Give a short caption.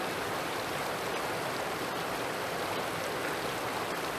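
Shallow river water rushing and splashing over rocks and around stone stepping stones: a steady, even rush with no break or change.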